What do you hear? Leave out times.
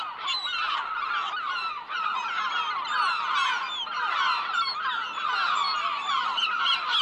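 A large flock of gulls calling continuously, many harsh cries overlapping with no break.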